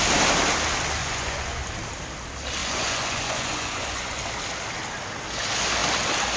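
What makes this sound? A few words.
waves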